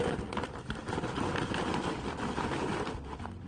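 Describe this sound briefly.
Popcorn being poured from a foil-lined snack bag into a tall drinking glass: the bag crinkles while the popped kernels tumble and click against the glass and each other.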